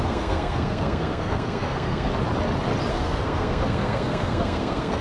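Steady, loud rush of storm wind and breaking sea, heard from inside a ship's bridge as heavy spray sweeps over the bow and windows.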